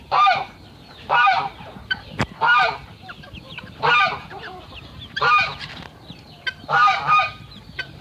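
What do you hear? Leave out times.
Young Belgian d'Uccle bantam chicks calling.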